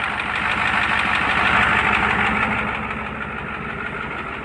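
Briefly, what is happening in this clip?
Ford 7.3 L IDI turbo-diesel V8 idling with a rapid, steady tick-knock that the owner suspects may be a lifter in the worn engine.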